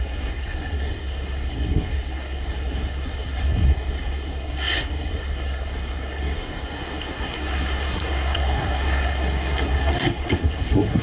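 Steady low vehicle rumble. Near the end come several sharp clicks and knocks as the truck's bed-rail storage box lid is unlatched and lifted.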